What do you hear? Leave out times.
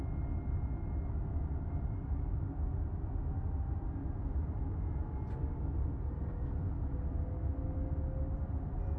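An X40 double-deck electric multiple unit running, heard from inside the driver's cab: a steady low rumble with several held tones.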